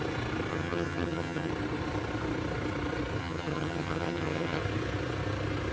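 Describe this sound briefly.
A steady engine hum, like a motor idling, with a hiss over it.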